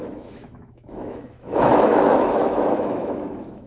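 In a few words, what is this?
paint spinner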